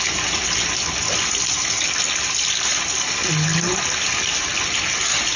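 Handheld shower head spraying a steady hiss of water onto a wet dog's fur in a bathtub as it is rinsed.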